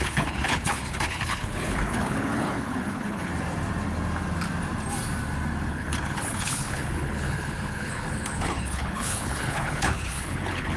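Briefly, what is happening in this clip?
Automated side-loader garbage truck with its engine revving up and down to drive the hydraulic arm, while a plastic wheeled cart is held upside down and emptied into the hopper.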